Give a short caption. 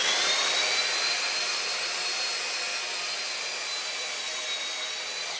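Electric sliding mitre saw motor starting up with a high whine, running steadily.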